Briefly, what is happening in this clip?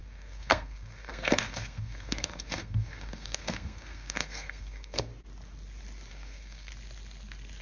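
Fingers poking and squeezing a thick, fluffy butter slime made from tissues, giving scattered sharp pops and clicks at irregular intervals over a faint steady low hum.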